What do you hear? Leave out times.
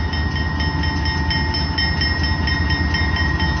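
CSX diesel freight locomotive's air horn sounding for a grade crossing.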